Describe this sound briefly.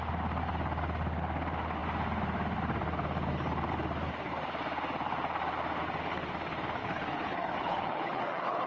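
UH-60 Black Hawk helicopter hovering with a Humvee on a sling load: loud, steady rotor and turbine noise with a rapid fine chop.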